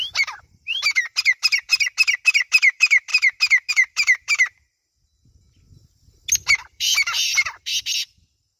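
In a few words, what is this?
francolin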